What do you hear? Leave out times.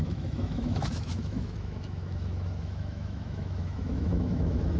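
Auto-rickshaw engine running loudly, heard from inside the cab while it drives.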